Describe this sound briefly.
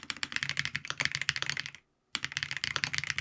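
FancyTech Origin 65A mechanical keyboard with Krytox-lubed Geon Black switches, a gasket-mounted POM plate, foam dampening and ABS keycaps, typed on fast and continuously. The key presses blur into a dense run of clicks and clacks, broken by a few brief pauses.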